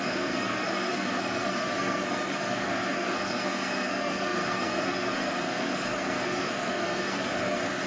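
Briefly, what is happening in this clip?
Shop vacuum running steadily as dust extraction for an electric sander.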